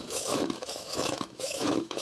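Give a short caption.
Ice being bitten and chewed: a block of opaque white ice crunching in the mouth, many quick crunches one after another.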